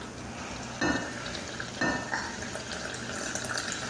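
Warm water poured in a thin stream from a glass measuring cup into a glass bowl of coconut flour, a faint steady hiss. Two light knocks about a second apart, each with a brief hiss after it.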